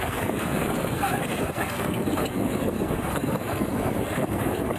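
A vehicle driving: steady engine and road noise heard from inside the moving vehicle.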